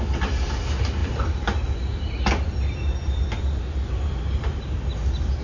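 Clicks and knocks as the egg-turning trays and racks of a homemade dishwasher incubator are handled and slid, the sharpest knock about two seconds in, over a steady low hum.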